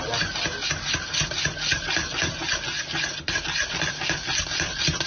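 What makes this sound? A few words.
spoon stirring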